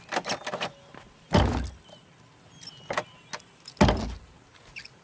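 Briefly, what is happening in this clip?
Footsteps and small clicks and rattles of a woman handling something at a cottage's front door.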